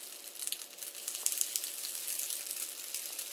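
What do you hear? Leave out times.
Liquid nitrogen boiling and hissing against a balloon animal dipped into it, with a dense crackling and crinkling of the chilled rubber as the balloon shrivels while the oxygen inside condenses.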